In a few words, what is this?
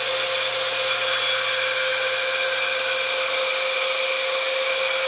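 bandsaw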